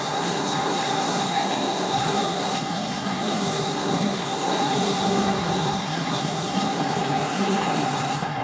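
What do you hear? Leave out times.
Metal lathe running steadily with a constant whine while turning a steel workpiece held in a four-jaw chuck.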